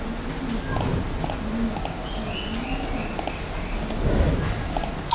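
Computer mouse clicking as settings checkboxes are ticked: scattered faint single clicks, then a quick louder double click near the end.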